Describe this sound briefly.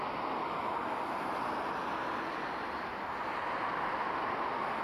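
Boeing 737-800's CFM56 jet engines landing.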